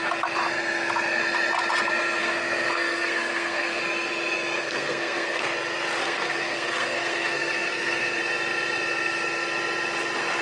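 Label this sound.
blower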